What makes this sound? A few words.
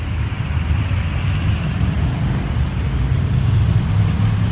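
vehicle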